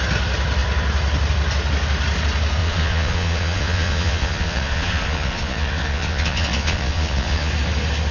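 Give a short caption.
Freight train rolling past close by.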